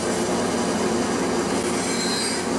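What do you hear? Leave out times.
Bandsaw running steadily as its blade cuts a row of notches into a plywood panel.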